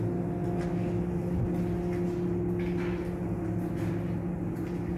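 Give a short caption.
Steady low hum of metal-workshop machinery.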